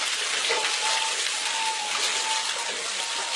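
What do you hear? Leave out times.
Water gushing and splashing steadily from a well pump.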